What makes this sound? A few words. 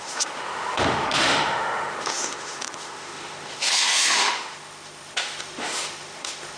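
washing machine beeper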